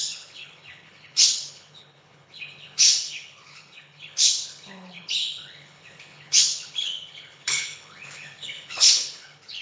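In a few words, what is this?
bird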